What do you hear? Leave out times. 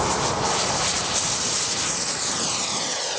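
Four micro turbine jet engines of a 1/5 scale model Avro Vulcan running at high power as it climbs out after takeoff: a steady jet roar.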